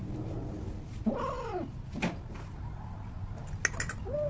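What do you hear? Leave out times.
Persian-type cats mating, with a cat calling.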